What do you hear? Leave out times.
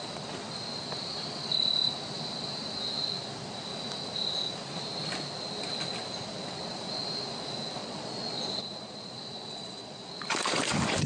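A faint, steady high insect buzz that swells and eases slightly.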